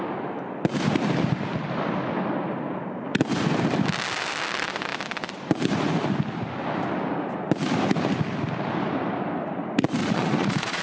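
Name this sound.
fireworks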